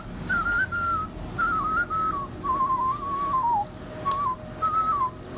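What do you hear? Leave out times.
A man whistling a tune with his lips, one clear tone in sliding phrases.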